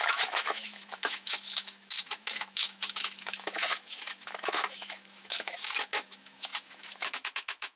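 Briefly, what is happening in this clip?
Tools and engine parts clinking and knocking on a sheet-metal workbench as it is cleared by hand.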